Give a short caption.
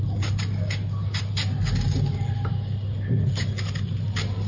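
A knife slicing firm raw green banana into strips, with scattered crisp clicks as the blade cuts through the flesh and taps the wooden board.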